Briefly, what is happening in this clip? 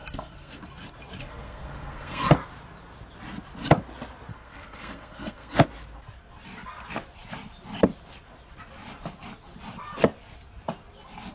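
Large kitchen knife trimming the green husk off a young coconut on a wooden chopping block.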